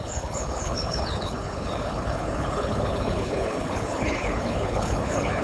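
Steady rushing of the River Severn in flood, fast-flowing brown floodwater, with small birds chirping high above it now and then.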